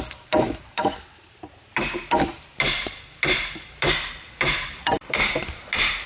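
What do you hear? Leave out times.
Sharp blows of a hand tool on timber, struck in runs of several strikes with short pauses.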